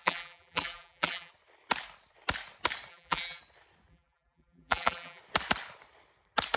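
Brigade BM-9 AR-pattern 9mm pistol fired semi-automatically: a quick string of about eight shots at roughly two a second, a pause of over a second, then several more shots.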